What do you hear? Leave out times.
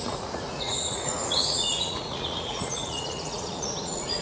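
Small birds chirping and trilling over and over, high-pitched, over a faint steady background hum.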